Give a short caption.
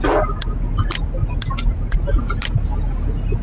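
Computer mouse clicking: about seven sharp clicks at irregular intervals.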